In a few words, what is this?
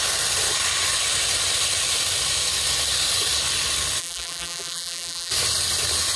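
pouring water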